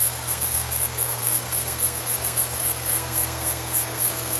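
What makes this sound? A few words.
cricket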